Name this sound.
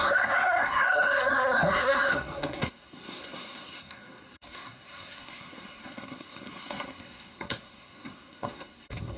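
rooster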